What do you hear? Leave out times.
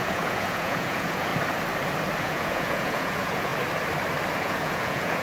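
Shallow mountain creek rushing over rocks and small cascades, a steady, even water noise.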